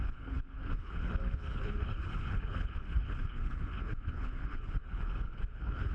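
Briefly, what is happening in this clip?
Jet ski running steadily under way on the water, a continuous engine and jet drone with wind rumbling on the microphone.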